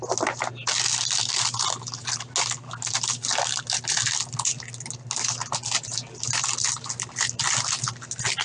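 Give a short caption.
Packaging being crumpled and handled.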